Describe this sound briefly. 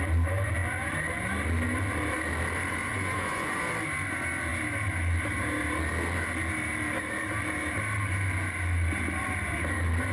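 Race car engine on an autocross run, its pitch rising and falling again and again as it accelerates and lifts between the cones.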